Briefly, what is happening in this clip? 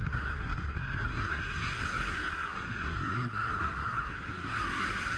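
Freefall wind rushing loudly over a skydiver's helmet-mounted camera.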